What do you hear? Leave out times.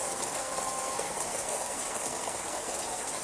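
Steady rain falling on trees and garden foliage, an even, unbroken hiss.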